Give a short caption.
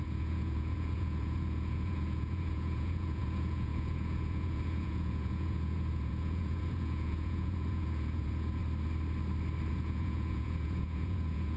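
Cessna 172's piston engine and propeller droning steadily in flight, heard inside the cabin, with a steady low hum and no change in pitch.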